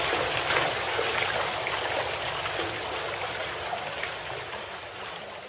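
A steady hiss of running water, fading out over the last few seconds.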